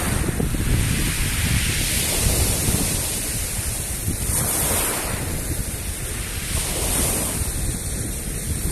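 Black Sea surf breaking and washing in at the water's edge, swelling about every two to three seconds, with wind buffeting the microphone.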